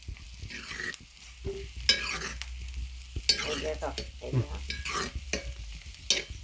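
Sliced onions sizzling in oil in a black iron pan, stirred with a steel spoon that scrapes the pan in irregular strokes. The onions are being sautéed until they brown and soften.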